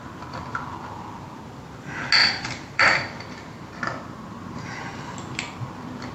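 Small metal clicks and light scraping of hand tools working inside the opened hub of a Bafang geared hub motor. Two sharper clicks come about two and three seconds in, with a few fainter ticks after.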